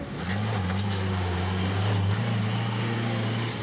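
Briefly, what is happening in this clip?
Pickup truck engine revving hard on a dirt course.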